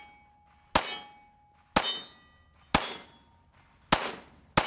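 Springfield Hellcat Pro 9mm pistol firing five single shots, about one a second, the last two closer together. Each shot has a brief ringing tail.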